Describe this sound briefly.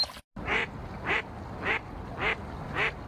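Canada goose goslings peeping in a rapid run of short, high, even peeps, over faint water lapping.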